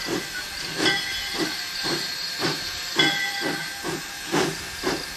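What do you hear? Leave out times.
Flagg Coal 75, a small 0-4-0 saddle-tank steam locomotive, working and chuffing as it approaches, its exhaust beats hissing with steam.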